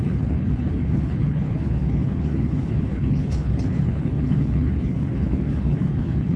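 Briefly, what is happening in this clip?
Steady cabin noise of a Boeing 787-8 in flight, heard from a window seat beside the engine: a low, even rush of the jet engine and airflow.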